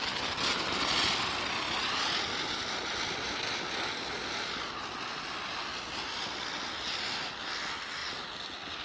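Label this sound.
ground spinner firework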